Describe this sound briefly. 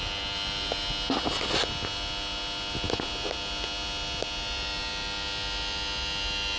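Steady electrical hum with several high whining tones held throughout.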